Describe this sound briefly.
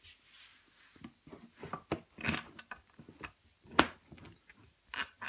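Steel hydraulic quick-coupler fittings being handled and fitted together by hand against a wooden bench. Scattered light metallic clicks and knocks.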